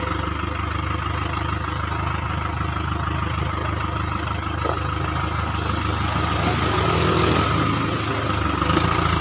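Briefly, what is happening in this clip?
A small cab-over truck's engine running, heard from inside the cab.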